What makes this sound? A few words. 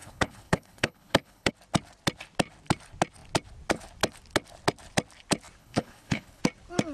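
knife chopping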